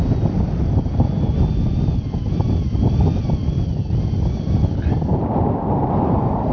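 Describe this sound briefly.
Strong gusting wind battering the microphone, a heavy low rumble that surges and eases with gusts of about 25 mph.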